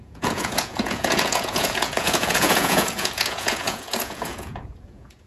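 Plastic candy packet crinkling and rustling as hands dig into it for a piece; the dense crackle starts about half a second in and dies away near the end.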